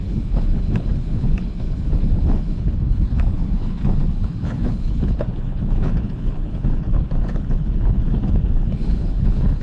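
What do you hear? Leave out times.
Wind buffeting the microphone over a steady low rumble of travel, with scattered light knocks and rattles.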